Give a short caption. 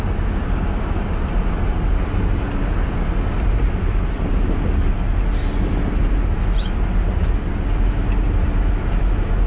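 Steady low rumble of a car driving at highway speed, heard from inside the cabin: road and engine noise that runs on without a break.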